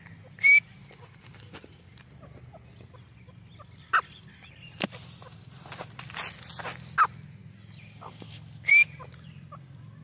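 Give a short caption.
Grey francolin calling.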